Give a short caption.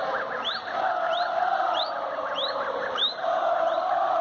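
A large crowd of football fans chanting together in long, wavering phrases.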